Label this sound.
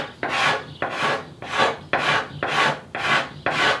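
card scraper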